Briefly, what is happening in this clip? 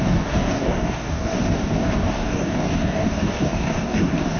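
A steady mechanical hum with a constant mid-pitched tone over a rushing noise, unchanging throughout.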